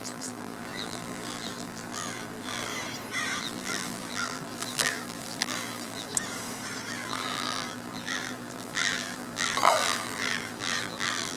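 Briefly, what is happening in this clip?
A flock of blackbirds chattering and calling continuously, many short overlapping calls.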